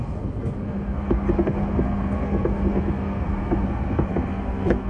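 Electric commuter train running along the track: a steady rumble with a constant hum from about a second in, and scattered light clicks from the wheels on the rails.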